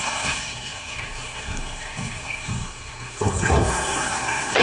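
Water poured from a stainless steel pot into a large stainless steel stockpot onto soup chickens and chopped vegetables: a steady splashing pour that grows heavier about three and a half seconds in, with one short, louder hit near the end.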